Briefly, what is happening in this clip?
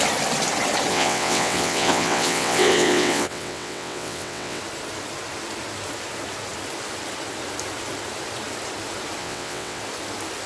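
Rain falling and splashing on wet ground, an even hiss of water.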